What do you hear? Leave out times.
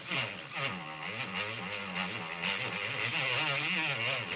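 Harbor Freight Drill Master mini rotary tool cutting a plastic sheet with a cutting wheel: a grinding rasp over a motor whine whose pitch keeps sagging and recovering as it bogs down under the load, a sign of a weak, underpowered motor.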